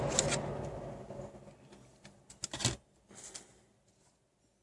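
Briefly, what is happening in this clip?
Handling noise from a removed Blaupunkt CD car stereo being turned over in the hands.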